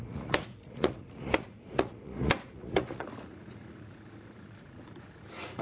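Seven sharp knocks, about two a second, of a glass bottle pounding modelling clay flat on a tabletop. Near the end comes a short scrape, a knife trimming the flattened clay.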